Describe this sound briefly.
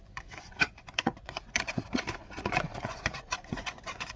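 Hands tearing open the cellophane and cardboard of a Panini Select basketball hanger box.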